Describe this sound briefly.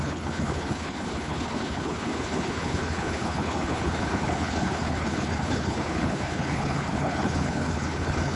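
Paddy combine harvester running at work: a steady, loud engine and machinery drone with a strong low hum.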